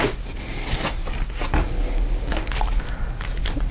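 Coloring-book packs with attached plastic-wrapped markers being handled and laid down on a table: scattered light knocks and rustles of paper and packaging.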